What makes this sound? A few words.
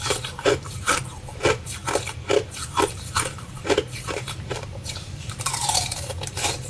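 ice chewing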